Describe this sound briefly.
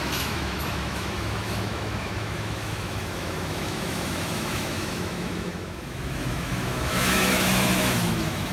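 Vehicle engines running steadily amid road traffic noise.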